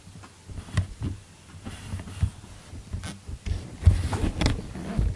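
Close-up rustling and soft irregular thumps from a cat's fur brushing against the camera, with small clicks, loudest about four seconds in.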